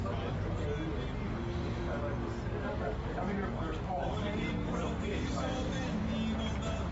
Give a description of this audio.
Genova delicatessen - Italian deli, Oakland, Rockridge district